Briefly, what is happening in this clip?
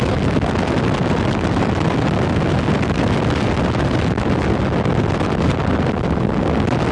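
Steady rush of wind on the microphone and water along the hull of a Falcon 22 catamaran running at about 25 mph through 1-to-2-foot chop, with its engine running beneath.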